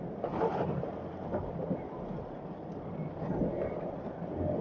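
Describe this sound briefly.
Land Rover Defender 110 crawling over rock in low range, heard from inside the cab: a steady engine and drivetrain rumble with several knocks and rattles from the body as it rolls over bumps.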